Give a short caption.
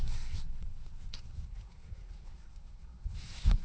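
Computer keyboard typing in short, irregular runs of clicks, with a few heavier dull thumps in between.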